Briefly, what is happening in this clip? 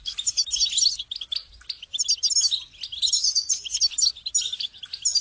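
European goldfinch singing: a fast, tinkling twitter of short high notes strung into quick phrases, nearly without a break.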